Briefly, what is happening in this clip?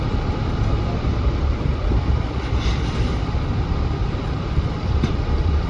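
Bus engines running with passing road traffic: a steady low rumble.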